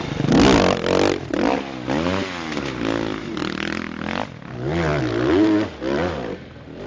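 Enduro dirt bike engine revved hard in repeated blips, its pitch rising and falling several times, with a loud burst of noise about half a second in.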